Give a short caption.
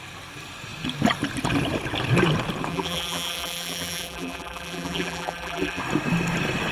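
Scuba diver breathing through a regulator underwater.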